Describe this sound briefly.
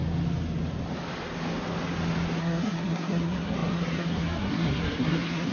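Fishing boat's outboard motor running at speed, a steady low hum, with water rushing past the hull and wind over the microphone.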